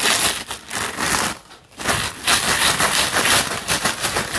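Plastic sandwich bag worn over a hand, crinkling and rustling as it is rubbed over a paper napkin glued to a pot, with a short pause a little under two seconds in.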